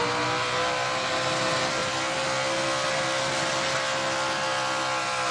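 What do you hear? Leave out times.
Modified pulling tractor engines held at full throttle under load down the pull track.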